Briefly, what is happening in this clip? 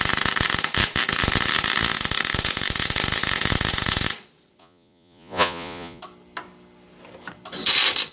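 Wire-feed welder arc crackling as a patch is welded onto a rusty steel mower deck.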